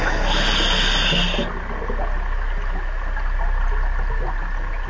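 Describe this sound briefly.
Scuba diver breathing through a regulator underwater: long stretches of steady hiss broken by several short bursts of bubbling.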